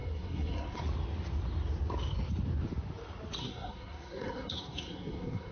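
Tennis rally on an outdoor hard court: a series of sharp pops as rackets strike the ball and the ball bounces, the loudest about half a second in.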